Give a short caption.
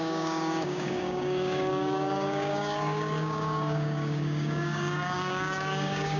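A succession of historic sports-racing cars passing on a wet circuit, each engine rising in pitch under acceleration and dropping through gear changes, with overlapping passes, over a hiss of tyre spray.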